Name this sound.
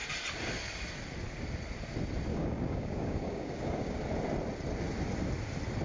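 motorcycle engine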